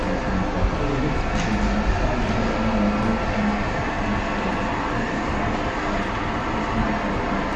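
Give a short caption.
Handheld electric heat gun blowing steadily while warming vinyl wrap film on a car's body panels.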